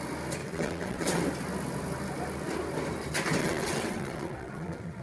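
Diesel engine of an automated side-loader garbage truck running steadily while its hydraulic arm lifts toward the hopper, with sharp metallic clunks about a second in and again about three and a half seconds in.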